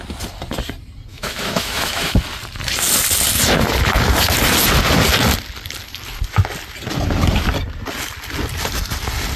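Bubble wrap and packaging crinkling and rustling as a wrapped headlight is handled and lifted out of a foam-lined cardboard box, loudest around the middle, with small clicks and knocks.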